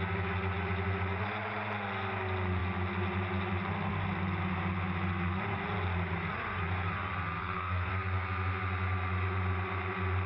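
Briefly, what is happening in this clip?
DJI Phantom quadcopter's electric motors and propellers buzzing steadily, heard from the camera mounted on the drone, over a constant hiss. The pitch wavers a few times as the motors speed up and slow down to steer.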